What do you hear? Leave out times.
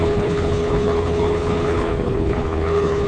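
Yamaha MX King single-cylinder four-stroke engine, bored up to about 170 cc, running hard at high revs at highway speed.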